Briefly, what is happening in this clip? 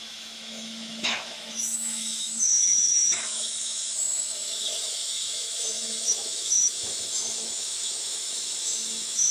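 Spindle of an AccTek AKM1325 4-axis CNC router running at high speed, a steady high whine and hiss over a low hum.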